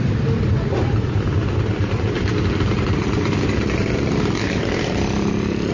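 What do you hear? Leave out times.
Motorcycle engines running steadily in street traffic.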